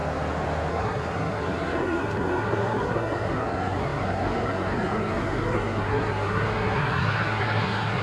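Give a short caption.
Road traffic: a steady drone of car engines and tyres with slow pitch glides as vehicles pass.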